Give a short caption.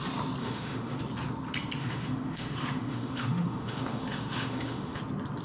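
Close-up eating sounds: a person biting and chewing chicken biryani, with many short, irregular clicks of the mouth and teeth.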